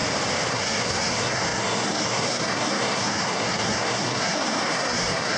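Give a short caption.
River rapids rushing steadily as white water pours over rock ledges and around boulders.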